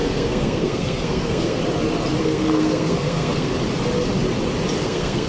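Road traffic: car and motorcycle engines running as vehicles move past, a steady hum.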